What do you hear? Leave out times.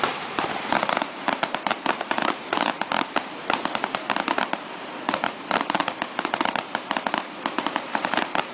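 Fireworks display: a dense, continuous barrage of rapid bangs and crackling from aerial shells bursting.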